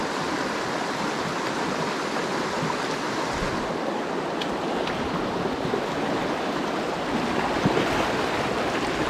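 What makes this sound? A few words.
creek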